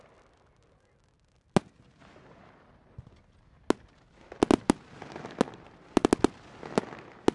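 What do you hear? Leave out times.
Aerial fireworks bursting overhead.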